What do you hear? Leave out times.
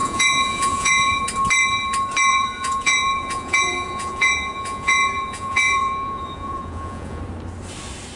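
Commuter train pulling into a station and slowing to a stop. A rush of rolling noise comes first.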